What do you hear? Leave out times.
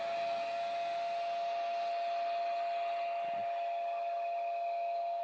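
Old hand-held hair dryer switched on.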